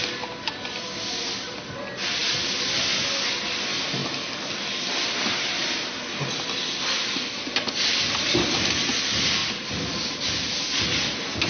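Orange plastic trim-removal tool scraping and rubbing against a Mini Cooper tail light's plastic housing and painted body as it is worked along the gap to pop the clips: a harsh, rough hiss broken by short pauses.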